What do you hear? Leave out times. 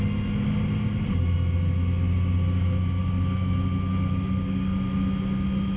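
Tractor engine and drivetrain running at road speed while towing a round bale chaser.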